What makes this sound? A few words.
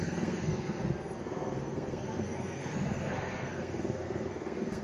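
helicopter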